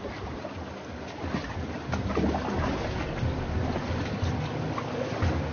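Shallow stream water running over rocks, with scattered splashes and knocks of footsteps wading through it.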